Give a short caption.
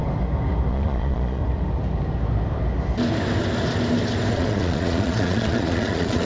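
Freight train rolling steadily, heard from a car just behind its diesel locomotives: a steady low rumble of engines and wheels on the rails.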